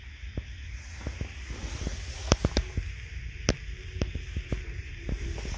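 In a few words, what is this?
handling noise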